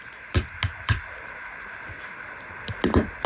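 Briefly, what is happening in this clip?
Hard plastic slime jar and its white lid clicking and tapping as fingers handle it. There are a few scattered sharp clicks.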